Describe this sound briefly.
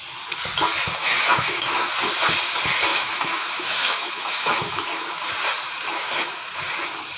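Spice masala and tomato sizzling in hot oil in a metal kadhai while a spatula stirs and scrapes against the pan.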